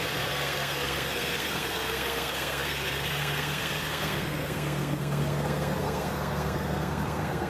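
Pickup truck engines idling and running at low speed as work trucks pull slowly past close by, a steady low hum.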